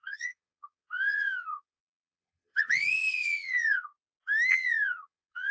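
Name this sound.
whistling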